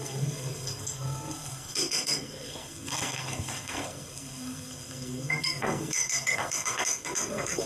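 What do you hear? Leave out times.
A metal spoon clinking against a drinking glass.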